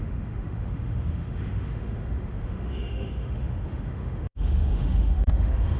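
Outdoor city ambience: a steady low rumble of distant traffic. About four and a half seconds in the sound drops out for an instant, and after it the low rumble is louder.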